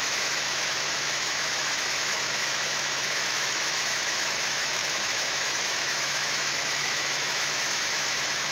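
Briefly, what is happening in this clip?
North American T-28C Trojan in flight, its Wright R-1820 nine-cylinder radial engine and propeller running steadily, heard inside the cockpit along with the rush of air over the canopy.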